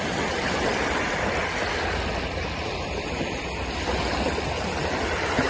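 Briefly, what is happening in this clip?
Small waves breaking and washing up a sandy beach.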